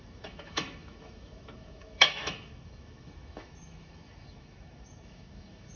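Garden gate being opened and shut: the metal latch clicks and the gate knocks, the loudest knock nearly two and a half seconds in with a smaller one just after. A few short bird chirps follow.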